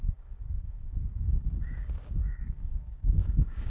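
Wind buffeting the microphone in gusts, with two short, distant calls about two seconds in.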